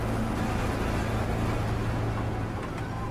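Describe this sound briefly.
Casey Jr. Circus Train running along its track: a steady low hum under a constant rumble.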